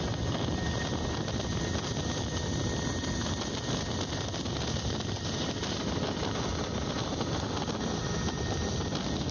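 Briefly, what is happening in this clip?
Helicopter in flight heard from inside the cabin: a loud, steady drone of engine and rotor.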